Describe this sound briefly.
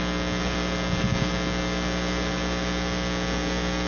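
Steady electrical mains hum made of many even tones, with a few faint, scattered knocks and indistinct sounds over it.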